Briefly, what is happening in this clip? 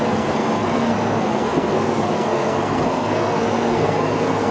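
Massey Ferguson 445 tractor's diesel engine running steadily.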